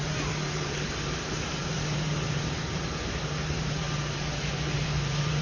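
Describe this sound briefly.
Steady low machine hum over an even rushing background noise, with a few faint short whistling glides.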